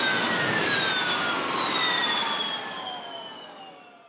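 Formula E electric race car passing at speed on a wet track. The high whine of its electric drivetrain falls slowly and steadily in pitch as it goes by and away, over the hiss of its tyres through the water, and fades near the end.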